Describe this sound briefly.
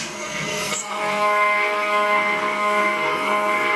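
Spindle of a DIY CNC router milling a metal part with an end mill: a steady high whine of several tones over a cutting hiss.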